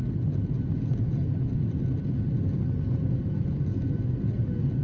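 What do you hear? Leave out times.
Boeing 737-700 cabin noise in flight, heard at a window seat over the wing: a steady, deep rumble of the CFM56-7B turbofans and rushing air, with a faint steady whine above it.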